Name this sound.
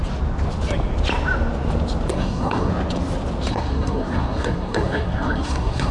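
pickleball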